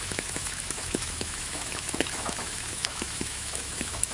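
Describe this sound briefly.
Steady rain.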